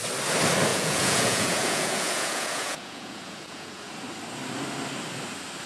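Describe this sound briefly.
New-generation Land Rover Defender wading through a muddy puddle.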